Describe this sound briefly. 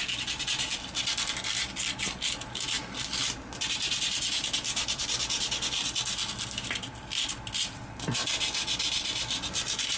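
A gas furnace's flame sensor rod being scrubbed with abrasive cloth to clean it: quick, scratchy back-and-forth rubbing strokes in runs, broken by a few short pauses.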